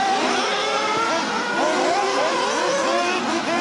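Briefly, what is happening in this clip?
Several 1:8 scale nitro off-road RC buggies racing together, their small engines whining and revving up and down constantly in overlapping pitches.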